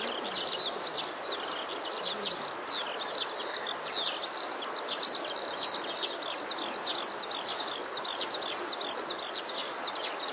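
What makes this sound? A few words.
birds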